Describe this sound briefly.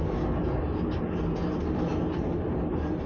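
Running noise of a 1981 Reko-ET electric railcar heard from the driver's cab: a steady rumble with wheels clicking unevenly over the rail joints.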